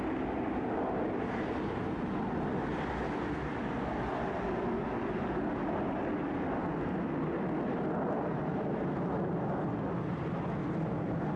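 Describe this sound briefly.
Airplane engine noise.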